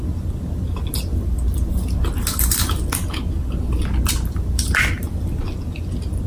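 Crab legs being cracked and picked apart by hand and the meat chewed: faint crackles of shell with a few sharp clicks, the loudest about four and a half seconds in.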